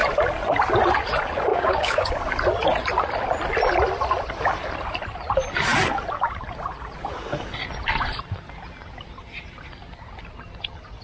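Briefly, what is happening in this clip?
Kayak paddle strokes in calm river water: the blades dipping and splashing, with water dripping and gurgling, made up of many small sharp splashes.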